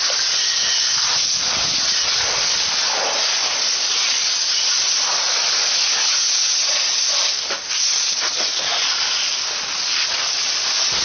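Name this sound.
fire hose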